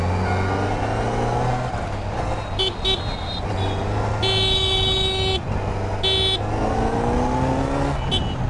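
Kawasaki Z900's 948 cc inline-four engine running under way, its pitch rising as it accelerates about seven seconds in. A vehicle horn sounds: short toots about three seconds in, a longer blast near the middle, and another short one just after.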